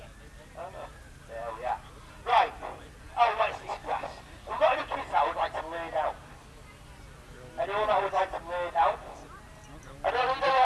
Burniston, UK - Falconry Display ... Burniston and District Show ...
Apollo the eagle owl ... falconer with radio mic through the PA system ... lavalier mics clipped to baseball cap ... warm sunny morning ...